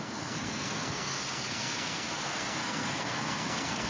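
Distant thunder rolling as a low, steady rumble under an even hiss of storm noise, slowly growing louder toward the end.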